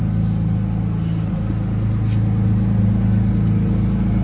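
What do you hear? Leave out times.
2007 Porsche 911 GT3's 3.6-litre flat-six idling steadily, still warming up after a cold start.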